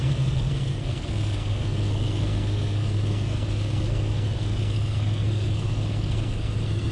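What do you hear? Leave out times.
Inside the cabin of a 1997 Chevrolet Corsa Wind cruising on a highway in heavy rain: the engine drones steadily under an even hiss of rain and tyres on the wet road. The engine note steps up and settles back a few times.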